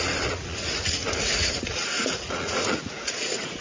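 Soft footsteps swishing through dry grass, faint, about two steps a second, with light rustling.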